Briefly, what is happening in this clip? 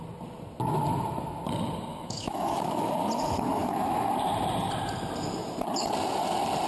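Racquetball rally: the rubber ball cracks off racquets and the court walls again and again, echoing in the enclosed court.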